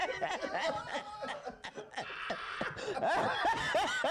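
A small group of people laughing hard, in quick repeated bursts of laughter, with a breathy, wheezing stretch a little after the middle.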